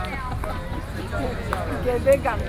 The crowd, Children's sports competitions, Sony PCM D50, Binaural recordings
北投區, 台北市 (Taipei City), 中華民國, 7 July 2013, 10:24